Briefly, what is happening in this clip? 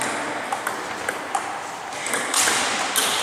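Table tennis balls clicking sharply off bats and tables in irregular runs of hits, from rallies on more than one table. Background voices chatter underneath.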